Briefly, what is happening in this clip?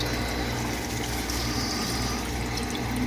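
Water pouring and splashing steadily into a reef aquarium sump, over a steady low hum.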